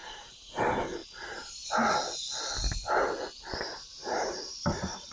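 A man panting hard close to the microphone, quick breaths in and out about twice a second, out of breath from climbing a hill. A couple of sharp clicks come near the end.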